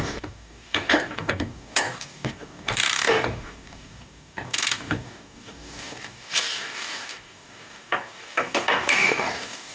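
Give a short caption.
Bursts of ratchet clicking and metal clinks as the mounting nut of a Boat Buckle retractable tie-down is tightened onto the trailer frame with a wrench and socket.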